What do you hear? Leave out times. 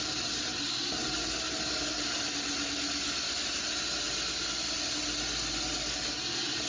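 Large diamond-blade concrete saw cutting into a concrete floor, running loud and steady.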